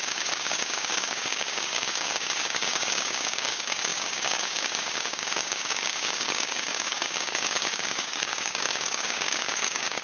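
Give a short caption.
Heavy rain falling steadily, a dense, even hiss of drops.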